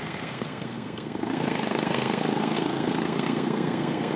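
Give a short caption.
A motor vehicle's engine running nearby.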